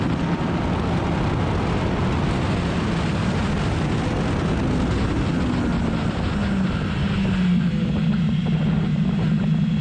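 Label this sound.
motorcycle engine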